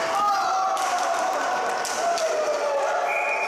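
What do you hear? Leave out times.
Ball hockey play echoing in an arena: repeated clacks and knocks of sticks and the ball on the concrete floor and boards.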